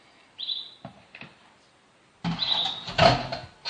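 A plastic measuring jug and metal kitchenware being handled and set down on a counter: a few knocks, then a louder patch of clatter near the end. Short, high, chirp-like squeaks come with the handling.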